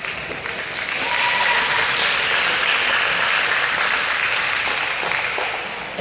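Audience applauding, swelling about half a second in and fading away near the end.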